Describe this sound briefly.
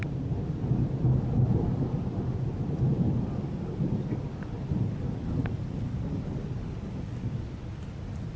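Thunderstorm: thunder rumbling almost without a break over steady rain.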